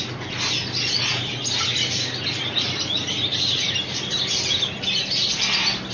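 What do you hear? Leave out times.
A shop full of caged pet birds, mainly budgerigars with rose-ringed parakeets among them, chirping and chattering continuously in a dense, overlapping chorus. A steady low hum sits underneath.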